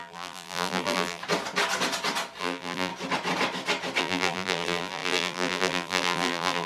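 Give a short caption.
Rapid back-and-forth scraping of a hand tool over a 1986 Chevrolet Caprice headliner board, stripping off the old crumbling foam backing.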